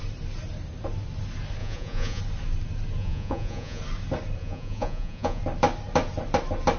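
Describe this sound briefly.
Wooden spatula stirring and scraping thick custard around a pan, in repeated scraping strokes that come in spells, over a steady low hum. The custard is being stirred continuously as it cooks and thickens.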